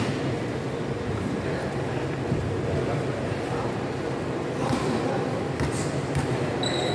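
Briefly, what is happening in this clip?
Basketball bouncing on a concrete court a few times, scattered single thumps over the steady background noise of a large covered gym.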